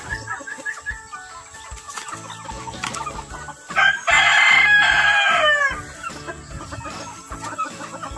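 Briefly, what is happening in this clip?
Free-range chickens clucking in a pen.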